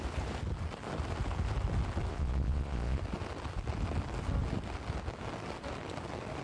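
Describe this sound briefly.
Heavy rain falling hard and steadily.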